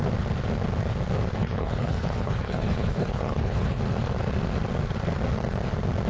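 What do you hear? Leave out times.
Steady rumbling noise without pauses: wind on the microphone on a river cruise ship's deck, mixed with the low rumble of ship engines.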